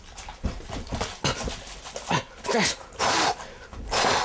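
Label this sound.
man's voice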